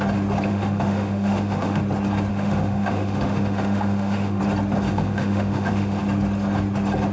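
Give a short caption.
Midea front-loading washing machine tumbling wet clothes in its drum during a water rinse: a steady motor hum over sloshing water.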